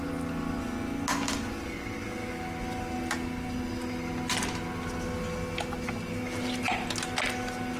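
Diagonal cutters snipping component leads on a circuit board: a series of sharp separate clicks, then a closer cluster of clicks and knocks as the board is handled, loudest near the end. A faint steady hum runs underneath.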